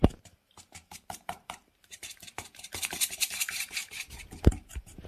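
Wire whisk clicking and scraping against a stainless steel mixing bowl as egg, flour, salt and pepper are beaten into a thick batter. The taps are sparse at first and come quicker after about two seconds, with a louder knock just after the start and another near the end.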